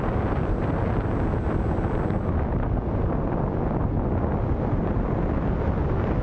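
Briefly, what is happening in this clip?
Steady rush of airflow over the onboard camera's microphone as the Skywalker 1900 RC plane flies.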